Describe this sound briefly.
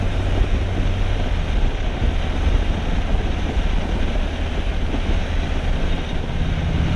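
Motorcycle engine running steadily at road speed, a constant low engine note under wind rushing over the microphone.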